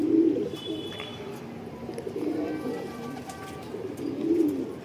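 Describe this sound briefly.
Domestic pigeons cooing.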